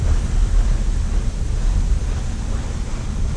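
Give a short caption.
Strong wind buffeting the camera microphone.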